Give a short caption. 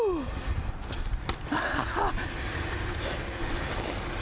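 Bicycle tyres rolling on a concrete sidewalk, with a steady rushing noise and occasional light clicks.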